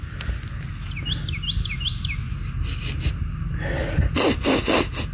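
A man sniffing three times in quick succession close to the microphone, smelling a plant's leaves. Earlier, a bird calls a short run of four rising chirps.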